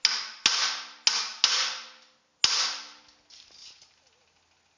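Five sharp hammer strikes on a block held against the raised lip of a 1950 Chevy truck's steel bumper splash apron, each leaving a short ring. The panel is clamped down while the lip is tapped down to straighten it.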